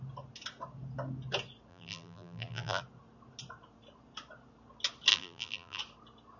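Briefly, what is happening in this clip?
Metal clicking of a wrench working a stiff nut off a battery cable terminal.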